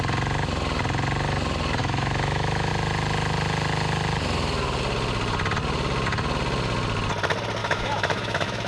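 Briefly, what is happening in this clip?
Small single-cylinder turbocharged diesel go-kart engine running hard under load with a heavy clatter, its pitch rising and falling as it revs. The owner hopes the hard clacking is the fuel pump and not a rod.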